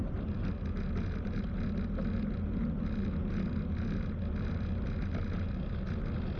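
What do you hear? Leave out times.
Steady low wind rumble on the microphone of a camera riding along on a bicycle, mixed with tyre and road noise, unchanging throughout.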